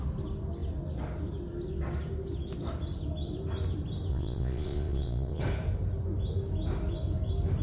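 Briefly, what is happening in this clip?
Birds chirping and singing in short phrases of quickly repeated notes, some falling in pitch and some fast trills, over a low steady rumble. Faint short clicks come from the cats crunching dried fish.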